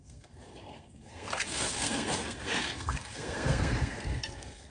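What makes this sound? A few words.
water splashing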